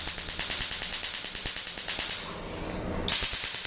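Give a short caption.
Q-switched Nd:YAG laser of a carbon (Hollywood) peel firing rapid pulses into a carbon mask on the skin: each pulse snaps as it blasts the carbon off, giving a fast, continuous crackle like popping sparks.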